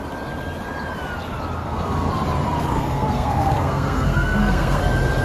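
Ambulance siren in a slow wail, rising and falling in pitch and growing louder, over a low steady rumble of street traffic.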